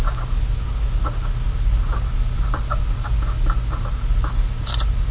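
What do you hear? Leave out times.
Pen writing on a sheet of paper: short, irregular scratching strokes, over a steady low hum.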